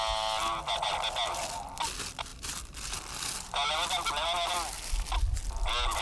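Voices received over a Baofeng UV-B2 Plus handheld transceiver and heard through its small speaker, thin and nasal with no low end. They come in three short spells with gaps between, and there is some plastic bag rustling.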